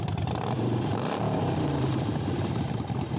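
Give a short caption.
A 2011 Harley-Davidson Sportster Forty-Eight's 1200cc air-cooled V-twin running through aftermarket Vance & Hines exhaust pipes.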